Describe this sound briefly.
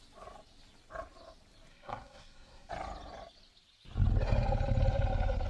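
A big cat calling.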